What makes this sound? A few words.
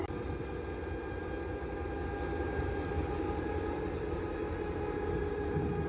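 diesel locomotive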